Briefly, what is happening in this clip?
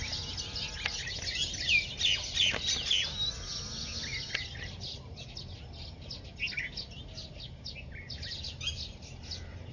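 A colony of baya weavers chattering at their hanging nests.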